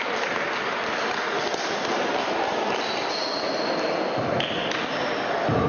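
Table tennis balls clicking off bats and tables, many short sharp taps from the rallies on the hall's several tables, over a steady hubbub of the busy sports hall. A few brief high squeaks come in about halfway through.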